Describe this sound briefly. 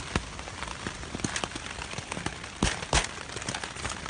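Scattered crackles and taps as a stuffed sleeping bag is handled on a crinkly reflective foil sleeping pad.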